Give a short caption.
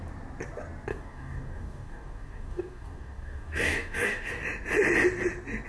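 A man crying quietly.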